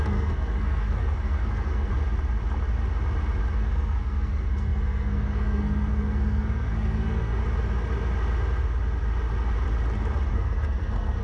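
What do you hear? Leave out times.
Triumph Tiger 1200's inline-triple engine running steadily at low road speed, its note shifting only slightly, under a heavy, deep wind rumble on the microphone.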